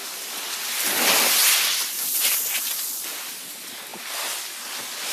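Ocean surf breaking on a beach: a wave crashes and rushes in, loudest about one and a half seconds in, then washes back and eases off.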